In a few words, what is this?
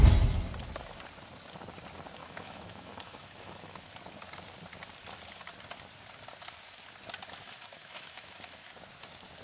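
campfire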